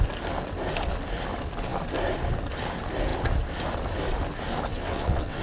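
Wind rumbling and buffeting on a bike-mounted microphone, in uneven gusts.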